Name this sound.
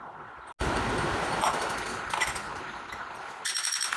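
clicks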